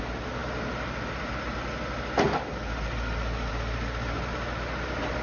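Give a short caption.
2003 JCB 3CX backhoe loader's diesel engine running steadily as the front loader arm lifts and the bucket tilts, with several sharp knocks scattered through.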